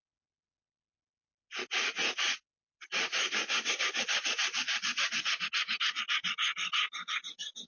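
Sanding block rubbed by hand over a ceramic tile coaster, scraping the printed wording off its surface. After about two seconds without sound, a short burst of rubbing comes, then rapid back-and-forth strokes, several a second, that grow softer near the end.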